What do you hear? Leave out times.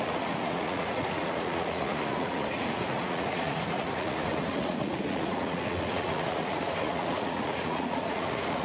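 Two electric trains crossing at speed on adjacent tracks: an express hauled by a WAP-7 electric locomotive and an ICF EMU local. Their wheels clatter over the rail joints in a loud, continuous rumble.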